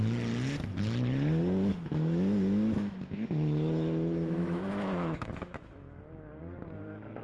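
Rally car engine revving hard under acceleration on a snow stage, its pitch climbing through three quick upshifts and then holding high. About five seconds in it drops away to a quieter, more distant engine note that wavers up and down.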